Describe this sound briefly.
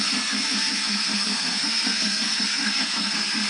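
Small electric motor and gearing of a model railway turntable running, turning the bridge with a locomotive on it.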